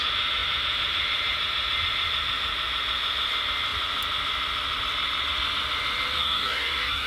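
Radio-controlled MAN three-axle tipper truck model crawling up a loose sand slope, its electric drive and gearbox giving a steady whine over a low rumble.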